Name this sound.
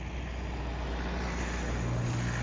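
jet engine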